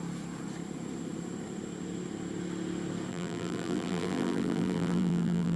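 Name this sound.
vehicle engine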